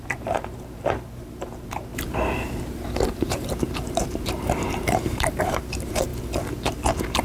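Close-miked chewing of fermented skate: irregular soft wet clicks and crunches of the cartilage as it is bitten down, with a breathy exhale about two seconds in.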